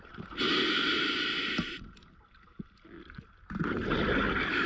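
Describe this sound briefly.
A diver breathing underwater through a scuba regulator.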